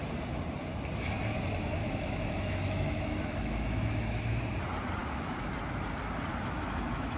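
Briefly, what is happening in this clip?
Road traffic: cars and a city bus passing, their engines and tyres making a steady low rumble that swells a little in places.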